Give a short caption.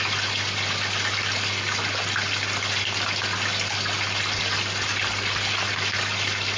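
Koi feeding at the surface of a pond: scattered small splashes and slurps over a steady trickle of water, with a low steady hum underneath.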